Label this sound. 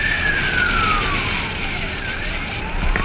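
police siren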